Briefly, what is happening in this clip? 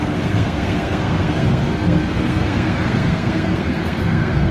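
Suburban electric train running, heard from inside the carriage: a steady rumble of wheels on rail with a low motor hum.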